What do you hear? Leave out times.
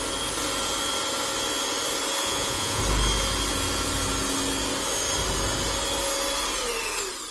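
Electric mixer motor running as it beats cookie dough in a bowl.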